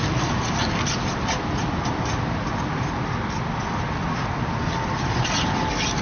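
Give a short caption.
Metal spoon stirring melted butter and brown sugar in a cast iron skillet, with a few light scrapes against the pan over a steady hiss.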